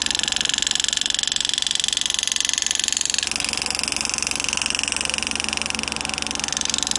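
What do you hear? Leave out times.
Pneumatic air graver (Lindsay engraving handpiece) running, its rapid hammering stroke driving the graver through a coin's surface as a fast buzz with air hiss. The pitch shifts several times as the cutting speed changes.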